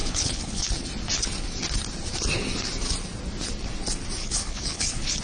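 A stack of baseball cards being flipped through by hand: soft, irregular flicks and slides of card stock, about two a second, thinning out near the end.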